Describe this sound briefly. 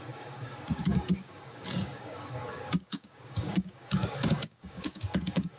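Typing on a computer keyboard.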